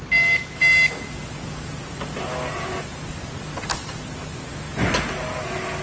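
A chip-and-PIN card payment terminal gives two short beeps, then its built-in receipt printer runs with a steady whirr, with a single click partway through.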